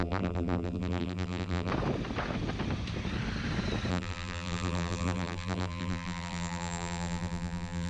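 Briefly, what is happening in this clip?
Honda Africa Twin CRF1000L's parallel-twin engine running as the motorcycle rides through town streets, with wind rushing over the microphone.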